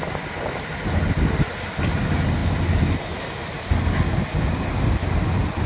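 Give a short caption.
Low, steady rumble of a houseboat's engine under way, with wind buffeting the microphone in uneven gusts.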